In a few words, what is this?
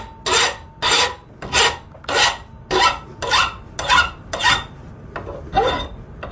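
hand file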